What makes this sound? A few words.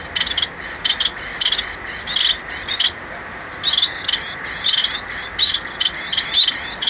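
finch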